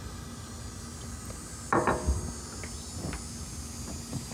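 Outdoor gas ring burner hissing steadily under a stainless steel kadai of oil as it heats. A single sharp metallic clank about two seconds in, followed by a few lighter ticks.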